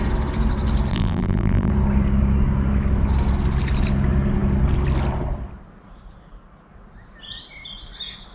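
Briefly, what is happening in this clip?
Ducks quacking on a pond in quick runs and single calls over a steady low background.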